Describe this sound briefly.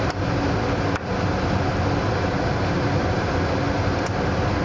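Steady rushing of filtered air blowing through a class 100 clean room, with a few faint clicks.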